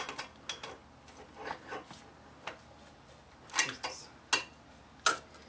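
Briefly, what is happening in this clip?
Irregular metallic clinks and clicks of a ratchet wrench and socket being worked on an engine bolt, a dozen or so sharp strikes unevenly spaced.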